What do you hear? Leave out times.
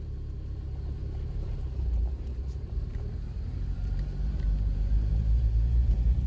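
Car engine and road noise heard from inside the moving car, a steady low rumble with the engine note rising and falling as the car speeds up and eases off.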